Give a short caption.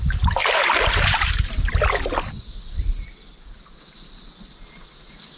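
Paddling a kayak.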